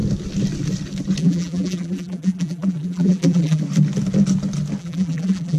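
Wire whisk beating thick batter in a stainless steel bowl: fast, continuous clicking and tapping of the wires against the metal and through the batter, over a steady low hum.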